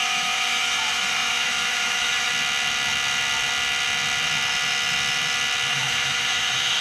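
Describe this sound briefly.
Cheap benchtop mini lathe running, its motor and gear train giving a steady high-pitched mechanical whine.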